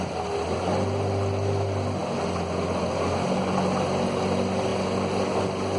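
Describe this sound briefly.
Outboard motor of a small aluminium boat running steadily under way, with water rushing along the hull.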